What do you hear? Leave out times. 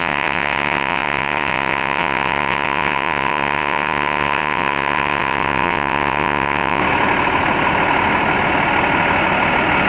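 Mercedes-Benz coach's diesel engine idling steadily, heard close at the rear.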